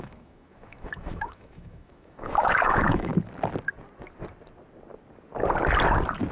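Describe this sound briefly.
Ural owl bathing in a shallow pool.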